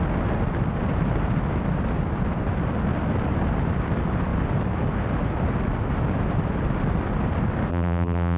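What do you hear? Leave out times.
Steady, loud rushing of airflow and engine noise from a high-wing light aircraft in level flight, recorded by a camera mounted on the outside of the plane so the wind hits the microphone. The noise is heaviest in the low range and does not change.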